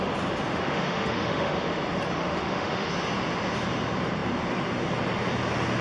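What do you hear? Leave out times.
Airbus A319 jet airliner rolling out on the runway after touchdown: a steady rush of jet engine noise.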